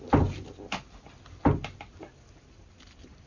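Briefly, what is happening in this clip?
A hand handling a rubber Oxford heated grip on a scooter handlebar: scattered soft knocks and rubs.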